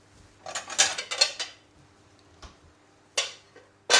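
Ceramic plates clattering as they are taken from a cupboard and set down on a worktop: a quick run of clinks about half a second in, then two sharp clinks near the end, the last ringing briefly.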